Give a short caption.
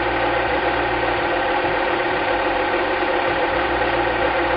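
Steady mechanical whirring and clatter of a cine film projector running.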